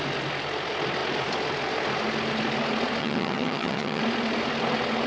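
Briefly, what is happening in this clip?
Toyota Land Cruiser Troop Carrier's engine running as it rolls slowly at low speed, with road and wind noise.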